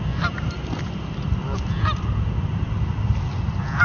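Geese honking from a flock, a few scattered short calls with the loudest near the end, over a steady low rumble.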